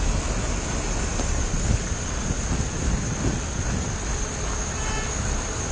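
Steady traffic noise from a jammed road: a queue of cars, trucks and buses standing and idling.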